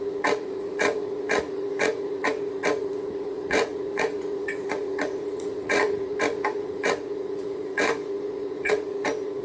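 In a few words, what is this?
fluorescent starter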